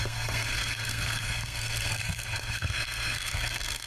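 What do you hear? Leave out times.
Gold suction dredge working, heard underwater at the intake nozzle: a steady low hum from the dredge's pump engine, with gravel and small stones clicking and crackling as they are sucked into the nozzle.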